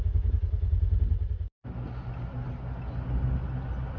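Steady low rumble of wind on the microphone outdoors, cut off abruptly about two seconds in, then a pickup truck's engine and road noise heard from inside the cab as it drives along.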